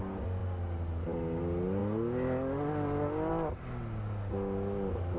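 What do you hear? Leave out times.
Can-Am Maverick X3 side-by-side's turbocharged three-cylinder engine revving up and down over and over as it is driven through sand dunes, heard from inside the open cab.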